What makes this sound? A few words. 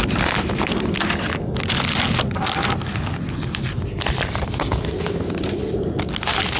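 packaging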